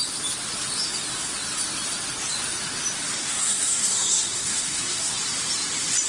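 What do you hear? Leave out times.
Tortilla production line running: the oven and conveyor machinery make a steady mechanical noise, with many small rapid clicks and ticks and a few louder clicks.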